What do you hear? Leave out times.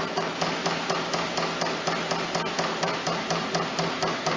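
Trumpf Trumatic 2020R 22-ton CNC turret punch punching sheet metal.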